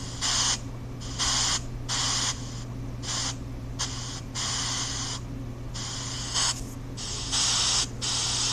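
Chopped pink noise from a phone app, played through the phone's small speaker: bursts of hiss cut on and off at an uneven pace of roughly one to three bursts a second, starting as the generator is switched on. A steady low hum runs underneath.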